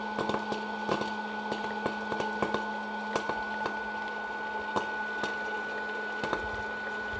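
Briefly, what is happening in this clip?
Hot-air popcorn popper running: a steady fan-motor hum with a whine.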